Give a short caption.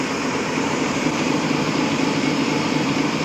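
High-speed four-lane napkin paper folding machine running steadily.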